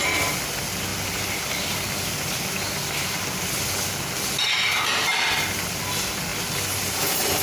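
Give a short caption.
Pan of bitter melon and egg simmering on a gas burner.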